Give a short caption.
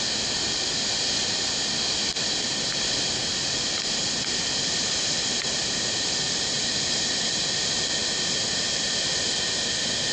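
Falls of Foyers, a 62-metre waterfall, plunging down a rock gorge into a pool: a steady, hissing rush of falling water with a few faint clicks scattered through it.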